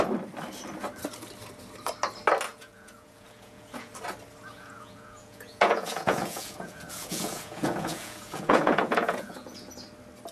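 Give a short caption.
A cloth rag rubbing over the rough bare cast-iron bed of a Hercus 9-inch lathe in irregular scraping strokes, with several sharp knocks and clinks as things are handled on the bed.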